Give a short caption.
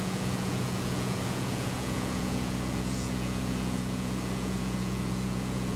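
A Cessna 172's piston engine and propeller drone steadily, heard from inside the cockpit on approach to land.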